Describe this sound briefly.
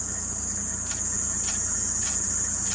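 Steady, high-pitched chorus of insects at dusk.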